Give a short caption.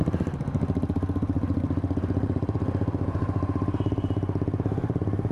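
Royal Enfield motorcycle engine idling with a steady, rapid, even thumping pulse.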